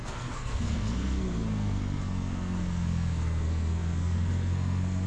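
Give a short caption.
Street traffic.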